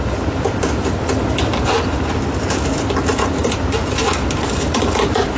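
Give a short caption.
Hand scissors cutting through thin cardboard: a run of short, irregular snips and crunches, with the cardboard rubbing and being handled.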